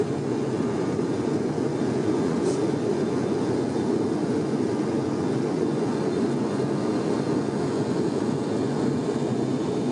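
Steady drone of an ATR 72-600's twin turboprop engines and propellers heard from inside the passenger cabin during the climb after takeoff, loud and unchanging and heaviest in the low range.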